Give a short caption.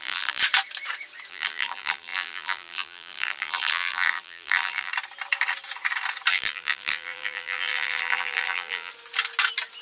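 Steel bar clamps clinking and sliding as they are set across a glued, finger-jointed pallet-wood crate, with the wooden panels knocking into place. It is an irregular run of sharp clicks, clinks and scrapes.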